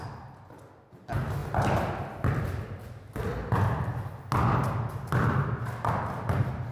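Basketballs bouncing on a hard sport-court floor in a large echoing gym: a string of thuds, about one a second, each with a short ringing echo.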